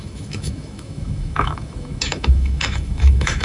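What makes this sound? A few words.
plastic bottle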